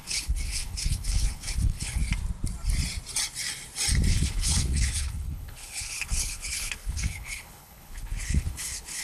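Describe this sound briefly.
Hand-worked wooden arrow shaft being rasped in a run of short, irregular scraping strokes, with gusts of low rumble on the microphone now and then.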